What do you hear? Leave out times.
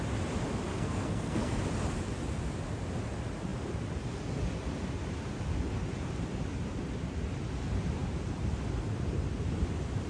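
Steady rushing noise, heaviest in the low end.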